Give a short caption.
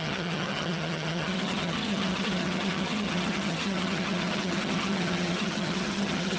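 Festool TS55 plunge-cut circular saw running steadily as it cuts along a guide rail through an oak beam, a constant motor hum over the cutting noise.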